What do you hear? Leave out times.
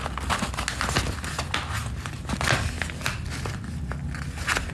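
Sheets of paper rustling and crinkling as the pages of a hand-made paper book are handled and turned.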